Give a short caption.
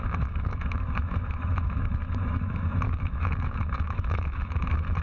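Mountain bike riding over a rough dirt trail, heard through a handlebar-mounted camera: a steady deep rush and rumble of wind and ride vibration, with frequent small clicks and rattles as the bike and camera mount jolt over bumps.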